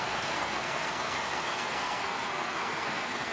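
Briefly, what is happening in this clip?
Steady running noise of a diesel train on the Soya Main Line, heard from inside the carriage as an even rush with no breaks.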